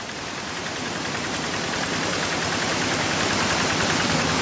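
Single-cylinder diesel engine of a two-wheel hand tractor running with a rapid knock, fading in and growing louder over the first two seconds.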